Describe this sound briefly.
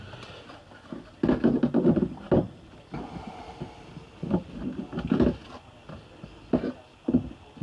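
Irregular knocks, clunks and rattles of metal seat-base parts and tools being handled while a driver's seat is fitted, coming in short clusters.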